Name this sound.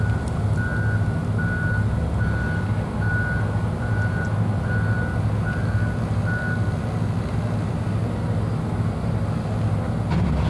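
reversing alarm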